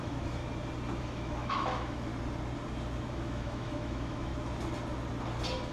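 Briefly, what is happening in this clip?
Clattering of pots, pans and metal utensils over the steady hum of a commercial kitchen's ventilation.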